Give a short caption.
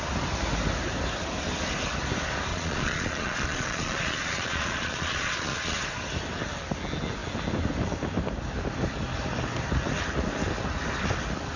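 Intercity coach's exhaust and engine running loud and steady as it drives, heard from a vehicle following close behind, mixed with road and wind noise.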